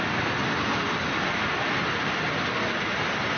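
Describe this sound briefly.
Pakistan Railways passenger train running in along the platform.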